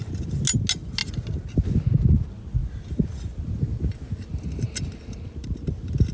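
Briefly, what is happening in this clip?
Sand being dug out of a trench by hand and with a small spade, irregular scrapes, scoops and soft thuds.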